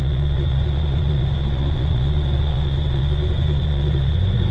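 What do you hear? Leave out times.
A vehicle engine running steadily at low revs, its pitch stepping up to a new steady note a few times. A steady high whine sits above it.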